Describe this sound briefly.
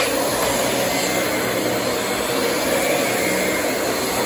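Dyson DC25 bagless upright vacuum cleaner running steadily while it is pushed back and forth over a rug.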